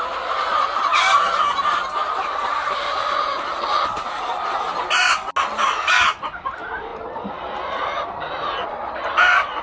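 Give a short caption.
A flock of white laying hens clucking and calling continuously, many birds overlapping.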